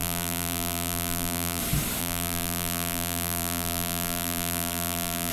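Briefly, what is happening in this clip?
Paint-spraying rig running.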